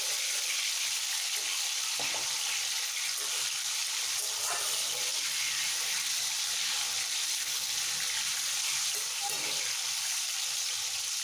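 Peeled boiled eggs frying in hot oil in an aluminium wok: a loud, steady sizzle, with a metal spatula now and then knocking and scraping against the pan as the eggs are turned to brown.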